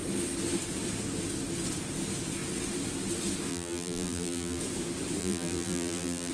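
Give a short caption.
Loaded covered hopper cars of a sand train rolling past at a steady speed: a continuous rumble and clatter of steel wheels on rail.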